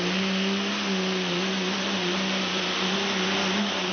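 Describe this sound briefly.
Dodge Ram pickup's Cummins inline-six diesel held at high revs under full load while pulling a weight sled.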